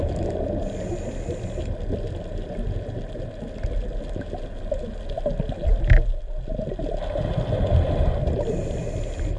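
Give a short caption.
Underwater sound through a diver's camera housing: a steady low rumble and gurgle of water.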